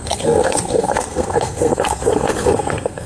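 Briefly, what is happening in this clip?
A two-week-old miniature horse colt munching crushed pelleted feed crumble from a pan: an irregular run of soft crunching chews.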